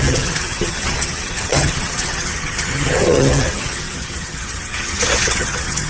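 Kitchen utensils clicking in a quiet room: a light click just after the start and a louder, sharp one about two seconds in, as a spoon and a steel ladle are handled at a clay pot of mango pickle.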